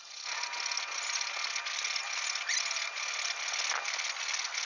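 Hacksaw cutting through a PVC pipe to take off a thin ring, in a steady run of back-and-forth strokes.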